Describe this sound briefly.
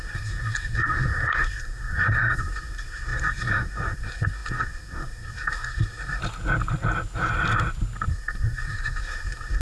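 Muffled sloshing and splashing of a dog wading through a shallow stream, over a steady low rumble, swelling louder several times.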